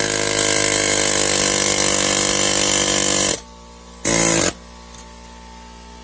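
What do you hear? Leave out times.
Central Pneumatic air hammer buzzing steadily as it drives the rear CV axle's splined stub out of the wheel hub.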